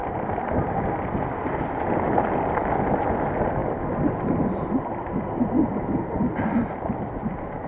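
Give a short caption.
Wind buffeting the microphone over steady rolling tyre noise as a mountain bike rides along a wet dirt trail, with small irregular knocks from the bumpy ground.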